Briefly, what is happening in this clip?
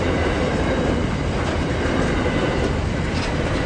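Diesel freight train passing close by.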